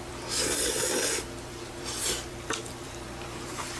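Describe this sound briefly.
A person slurping hot tteokbokki noodles.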